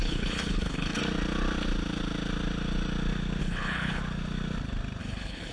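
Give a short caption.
Dirt bike engine running, its pitch rising and falling with the throttle, with clattering knocks and scraping from the bike riding over a rough rocky trail.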